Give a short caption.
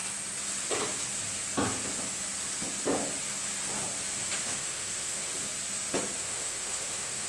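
Cauliflower pieces sizzling in oil in a frying pan, a steady hiss, with a few short scrapes and knocks of a spatula stirring them against the pan.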